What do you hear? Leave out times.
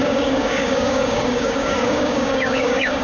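Honeybee colony buzzing in an opened hive: a steady, even hum, with a few short high chirps over it.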